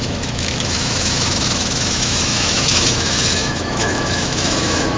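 Air-driven paint spray gun spraying a coat of clear: a steady hiss of spray that eases off just before four seconds in, with one sharp click near the three-second mark.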